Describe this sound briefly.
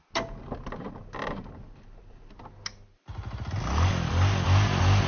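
Rubber squeeze bulb of a leak-down tester pumped a few times, puffing air into the engine to build test pressure.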